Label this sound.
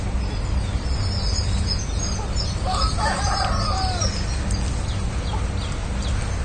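rooster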